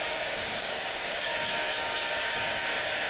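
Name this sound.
model locomotive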